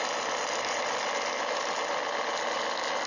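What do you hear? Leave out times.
A small pump motor running steadily with a fast, rattling whir.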